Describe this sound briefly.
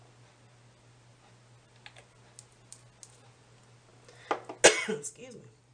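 Scattered small clicks and taps of nail polish bottles and nail-art tools being handled on a tabletop, over a steady low hum.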